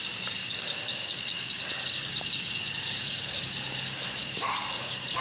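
Nighttime insect chorus: a steady high-pitched chirring drone with a fast pulsing trill layered over it, and a couple of brief, lower sounds near the end.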